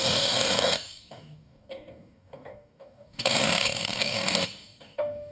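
MIG welder laying two short tack welds on a steel crossmember and frame rail: two bursts of steady crackling sizzle, one at the start lasting about a second and another about three seconds in, with quiet between.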